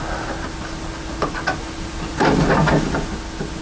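Plastic parts being handled and fitted by hand: a few light clicks, and a short scraping rustle a little over two seconds in, the loudest sound.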